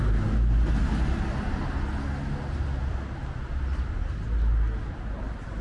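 City street ambience: a low traffic rumble that swells about half a second in and again about four and a half seconds in.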